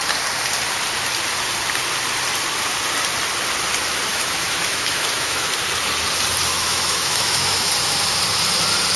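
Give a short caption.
Light rain falling steadily on a concrete patio.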